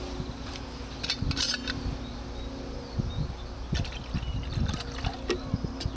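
A plastic water bottle and a metal camping pot being handled at a small gas stove: a few light taps and clinks over a steady low hum.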